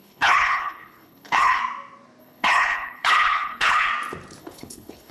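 Shih Tzu puppy barking: five sharp, high barks about a second apart, the last three coming faster.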